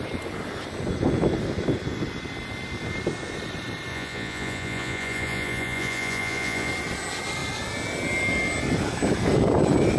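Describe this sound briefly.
Electric ducted fan of an RC Eurofighter jet model whining steadily at low taxi throttle over a rough rushing noise.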